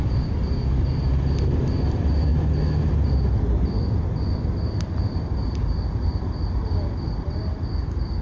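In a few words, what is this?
cricket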